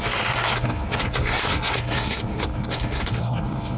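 Brown paper rustling and crinkling as it is handled, in quick irregular bursts that thin out after about two and a half seconds, over a steady low hum.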